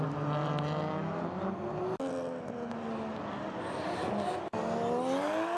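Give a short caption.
Drift cars' engines revving hard, their pitch repeatedly swooping up and down as the cars slide around the circuit.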